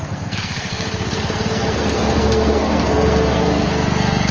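Motorcycle engine running with a fast, even exhaust pulse, growing a little louder about two seconds in.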